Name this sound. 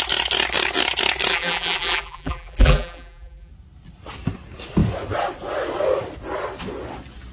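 towel wiping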